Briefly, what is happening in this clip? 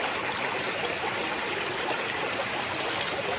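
Shallow woodland stream running over stones and small riffles: a steady, even rush of water.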